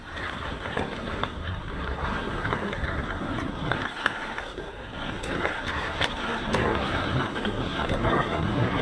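Mountain bike rolling over a gravel and asphalt track: tyre noise on grit with scattered small clicks and rattles from the bike, and wind buffeting the microphone. It gets louder in the second half.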